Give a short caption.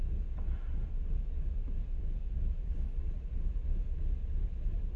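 2003 Toyota Corolla's 1.8-litre inline-four engine idling, a steady low rumble. The engine has a misfire that makes it shake, and both oxygen sensors read 0 volts.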